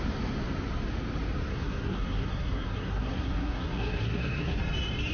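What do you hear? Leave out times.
Busy city road traffic: a steady rumble of engines and tyres, swelling as vehicles pass.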